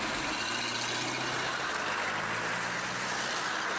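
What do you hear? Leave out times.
Motor vehicle engines running while driving cross-country over wet ground: a steady drone whose pitch shifts a couple of times, with a rough noise over it.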